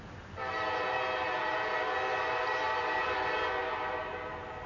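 Diesel locomotive air horn sounding one long, steady blast of several tones together, starting about half a second in and fading out near the end, from a train still out of sight.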